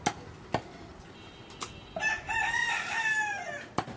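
A rooster crows once, a single long call starting about two seconds in. A butcher's knife strikes the wooden stump chopping block in a few sharp knocks before and after the crow.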